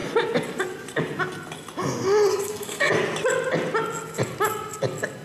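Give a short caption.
Actors coughing, wheezing and laughing in a string of short vocal bursts, some breathy and some with wavering pitch.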